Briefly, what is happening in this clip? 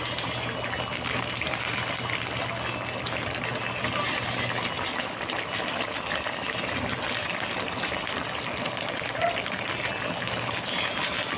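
Coconut-milk vegetable and fish stew simmering in a wok: a steady bubbling hiss with scattered small clicks and pops.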